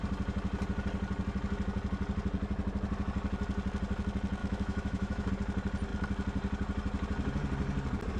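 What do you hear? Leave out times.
Tractor engine running steadily.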